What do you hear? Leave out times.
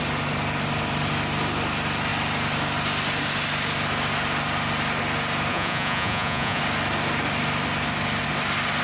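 Pressure washer running with a steady motor hum, its water jet hissing onto a car's soapy body in spells.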